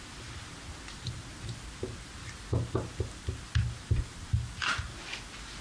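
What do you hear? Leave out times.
Metal fork scraping and tapping against a ceramic plate while spreading sauce over fried zucchini: irregular soft clicks and low knocks.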